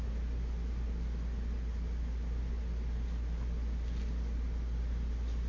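Steady low machine hum, with a faint paper rustle of a picture-book page being turned about four seconds in.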